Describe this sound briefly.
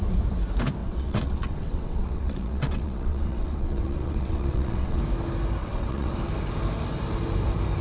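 Slow road traffic and nearby engines heard from inside a car's cabin: a steady low rumble.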